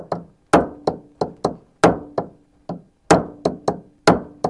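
Hammer blows on a metal roof-rack fitting of a van, backed by a stone held underneath: about fifteen sharp strikes, each heavy blow followed by one or two lighter taps, with a faint metallic ring under them.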